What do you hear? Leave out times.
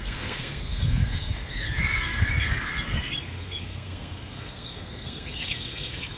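Outdoor ambience by a rural stream. A bird repeats quick runs of high, downward-sliding notes.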